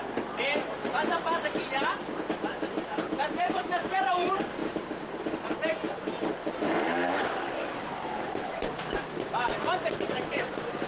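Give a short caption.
Montesa trials motorcycle engine blipping.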